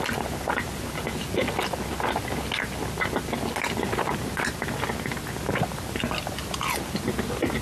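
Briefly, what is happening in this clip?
Close-up eating sounds: biting into and chewing a crispy battered plant-based fishless fillet, with many small, irregular crunchy crackles.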